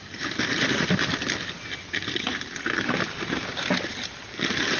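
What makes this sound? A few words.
rustling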